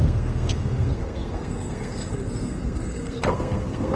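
City bus engine rumbling low, loudest in the first second, over steady street noise. A single sharp clack comes about three and a half seconds in.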